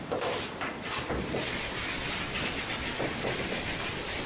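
Handheld eraser wiping a whiteboard: a faint, steady rubbing hiss, preceded by a couple of light clicks in the first second or so.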